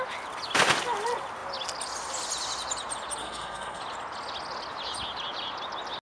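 Small birds chirping and trilling over steady outdoor background noise, with one sharp impact sound about half a second in. The sound cuts off abruptly near the end.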